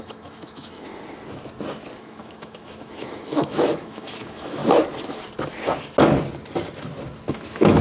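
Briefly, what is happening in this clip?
Fabric gear bags and hand tools being handled: scattered knocks, clinks and rustles.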